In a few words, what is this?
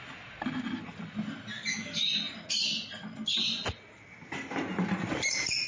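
lovebird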